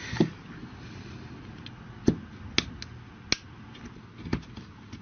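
A few small, sharp clicks and taps, about five spread irregularly, from the hard plastic plate assembly of a GHD hair straightener being handled and worked at with a small tool.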